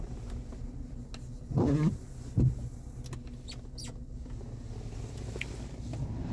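Mercedes-Benz ML engine idling steadily, with the climate-control blower fan speeding up near the end as the AC is turned up. A single thump about two and a half seconds in.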